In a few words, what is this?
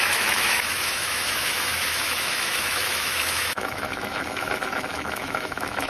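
frying pan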